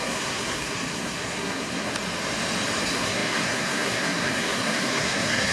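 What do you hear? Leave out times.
Boeing 737-800's CFM56-7B turbofan engine starting up.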